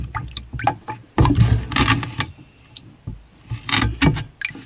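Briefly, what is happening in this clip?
Water splashing and sloshing in a plastic bucket as a hand reaches in among caught trout, in irregular bursts with short pauses between them.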